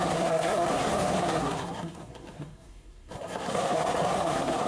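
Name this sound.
sewing machine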